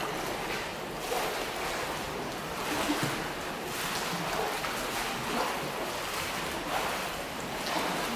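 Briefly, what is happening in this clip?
Swimmer doing front crawl in pool water: repeated splashes of the arms striking the water over a steady wash of churning water.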